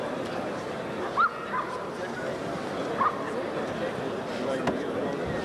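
German Shepherd dog giving two short, high yelps, one about one and a half seconds in and one about three seconds in, over a steady background murmur of voices. There is a sharp click shortly before the end.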